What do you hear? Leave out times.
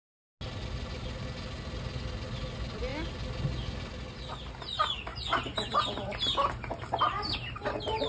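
A flock of chickens, including a rooster, hens and chicks, clucking and calling busily while being fed.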